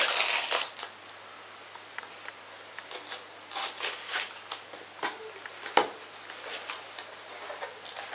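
Packing tape being peeled off a cardboard box, with a loud rasping rip in the first second, then faint rustles and taps of hands on the cardboard and a sharp tap about six seconds in; the cardboard flaps are pulled open near the end.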